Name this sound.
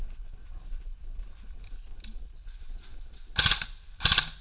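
airsoft gun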